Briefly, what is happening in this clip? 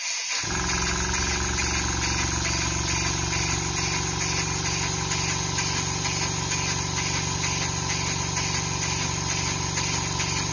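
Model horizontal steam engine running fast and steadily: a continuous hum with a rapid, even beat.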